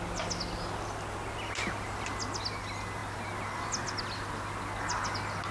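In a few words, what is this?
pouring water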